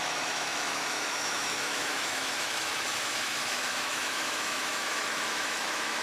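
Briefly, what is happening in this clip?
Yamaha Grizzly 450 ATV's single-cylinder four-stroke engine running steadily, its pitch shifting slightly now and then.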